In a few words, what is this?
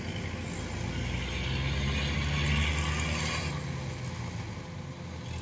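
combine harvester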